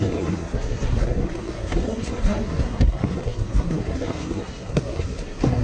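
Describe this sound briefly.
Kayak paddle strokes dipping and splashing, with water sloshing and gurgling against the hull close to the microphone.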